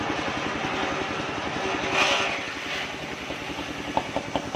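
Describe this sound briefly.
Engine-driven circular sawmill running, its large disc blade ripping a kapok log lengthwise into boards. The engine's steady drone carries a sharper rattle from the blade in the wood that comes and goes as the log is pushed through.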